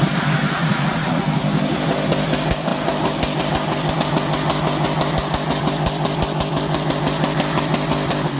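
Pickup truck engine held at high revs while its wheels spin in deep sand, with ticks of thrown grit over the engine note. Near the end the revs drop and the pitch falls.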